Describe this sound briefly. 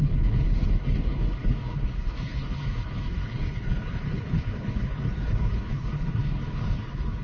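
A car driving on a winding hill road, heard from inside as a steady low rumble of road and engine noise.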